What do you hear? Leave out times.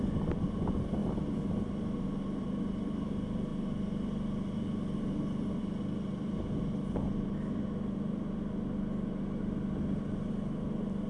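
Madrid Metro series 8000 train heard from inside the car, running through a tunnel and slowing into a station: a steady rumble of running gear, with a whine that falls in pitch as the train slows.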